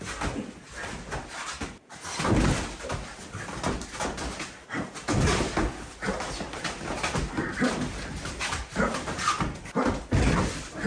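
Two people grappling and scuffling at close quarters: feet shuffling, bodies and padded gear bumping, with grunts and hard breathing, and several louder thumps.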